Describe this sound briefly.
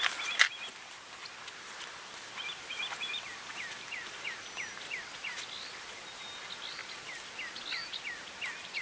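A songbird singing repeated phrases of quick down-slurred whistled notes, several notes to a phrase, over faint steady outdoor hiss.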